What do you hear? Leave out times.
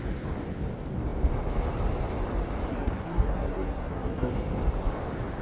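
Small ocean waves washing and lapping over a rocky reef shelf, the wash swelling and fading as each wave comes in. Wind buffets the microphone with a low rumble throughout.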